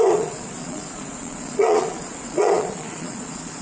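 A dog barking three short times: once at the start, then twice in quick succession near the middle.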